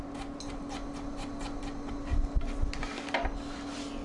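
A kitchen knife chopping salad leaves and radish on a cutting board: a quick, irregular run of sharp knife strikes on the board.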